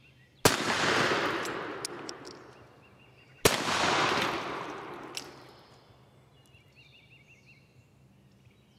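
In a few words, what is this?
revolver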